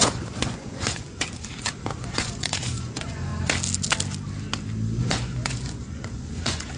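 Small hatchet chopping a stick of firewood into kindling: sharp knocks of steel into dry wood, roughly one a second, with a quick cluster of small cracks midway as the wood splits.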